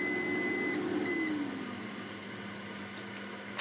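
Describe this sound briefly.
Proscenic T21 air fryer's fan running.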